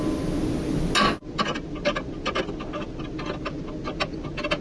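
A 9/16 wrench tightening nuts on the U-bolt of a steel mounting bracket: a run of quick, uneven metal clicks, several a second, with a louder knock about a second in.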